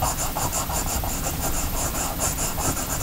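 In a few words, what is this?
pencil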